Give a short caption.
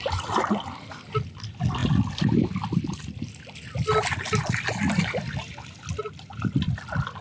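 Metal detector coil sweeping through shallow sea water, splashing and trickling.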